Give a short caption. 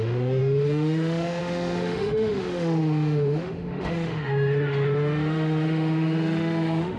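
Drift car engine held high in the revs, its pitch rising and falling again and again as the throttle is worked, with tyres screeching under sustained wheelspin.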